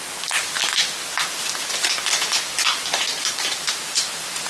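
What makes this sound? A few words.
plastic bag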